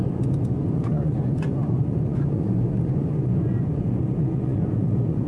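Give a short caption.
Steady cabin noise of a jet airliner in flight: a constant low rush of engines and airflow, with faint voices murmuring at times.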